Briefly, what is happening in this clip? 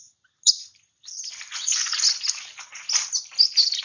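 Infant macaque screaming.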